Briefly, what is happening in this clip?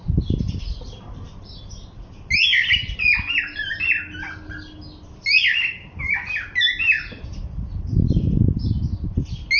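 Cockatiel singing.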